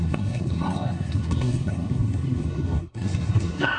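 Short shouted calls from futsal players over a loud, steady low rumble. The sound drops out briefly about three seconds in.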